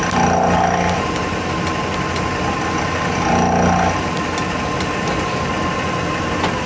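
Milling machine spindle running a carbide end mill that has a couple of damaged flutes, cutting a V slot with a steady whine. It cuts louder and rougher in two short bursts, about half a second in and about three and a half seconds in. Near the end the spindle is switched off and its whine starts to fall in pitch as it winds down.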